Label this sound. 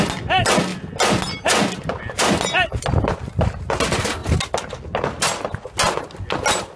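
gunfire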